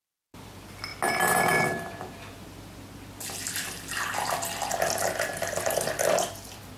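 Hot water poured in a steady stream into a glass bowl of raisins, splashing and rising slightly in pitch as the bowl fills, stopping about six seconds in. Earlier, about a second in, a sharp clink of glass with a short ring.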